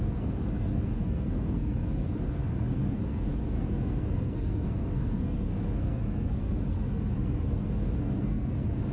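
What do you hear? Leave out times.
Steady drone of engine and airflow noise heard inside the cabin of an Airbus A320 in flight, heaviest in the low end and unchanging in level throughout.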